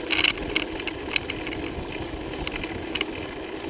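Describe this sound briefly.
Bicycle riding noise on the road: a steady rumble.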